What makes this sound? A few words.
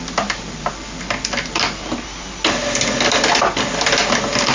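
printer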